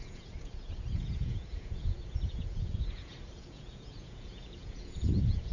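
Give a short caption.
Wind buffeting the microphone in low, uneven gusts.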